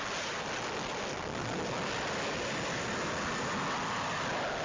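Loud, steady jet engine noise from a Dassault Rafale fighter jet flying low past and climbing at high power.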